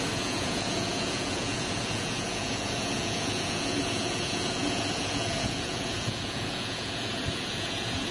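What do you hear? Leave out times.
Fiber laser cutting 22 mm steel plate with oxygen assist gas: a steady rushing hiss of the oxygen jet and burning steel at the cutting head.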